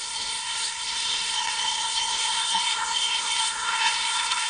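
Sealey bench grinder running with a steady whine, a rusty BMW E30 output shaft held against its wheel; the sound dips briefly a few times.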